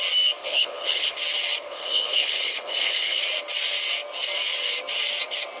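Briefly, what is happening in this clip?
A hand turning tool cuts purpleheart on a spinning wood lathe: a hissing, scraping cut that comes in many short bursts as the tool meets and leaves the wood.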